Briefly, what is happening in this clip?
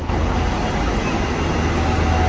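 Street traffic.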